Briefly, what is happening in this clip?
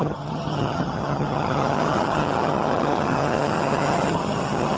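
Kankakee River in flood: fast brown floodwater rushing and churning white against a concrete floodwall, a steady loud rush of water. Wind buffets the microphone.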